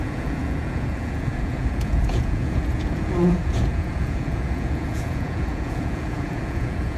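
Inside the cab of a GMC Sierra pickup truck: a steady low rumble of the engine and tyres driving over a snow-covered road.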